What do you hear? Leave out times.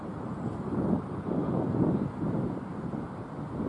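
Wind gusting against the microphone.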